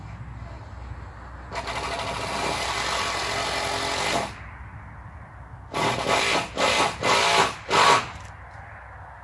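A power drill running: one steady run of about three seconds, then, after a pause, four short bursts in quick succession, the last one the loudest.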